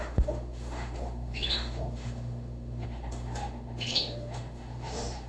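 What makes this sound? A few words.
canary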